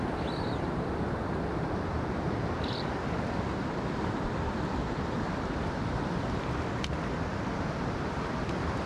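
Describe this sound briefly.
Fast, shallow mountain stream rushing over rocks close to the microphone, a steady wash of water noise.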